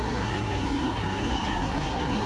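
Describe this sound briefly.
Racing vehicle engines running without a break, their pitch wavering slowly up and down, with short high-pitched squeals in several clusters.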